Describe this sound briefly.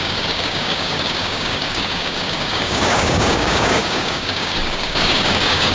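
Steady rain.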